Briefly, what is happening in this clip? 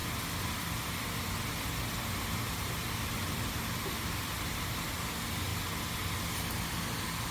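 Steady, even hiss with a faint low hum underneath and no distinct events: room tone and recording noise.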